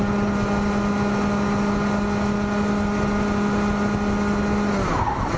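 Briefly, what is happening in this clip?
Racing go-kart engine heard onboard at speed.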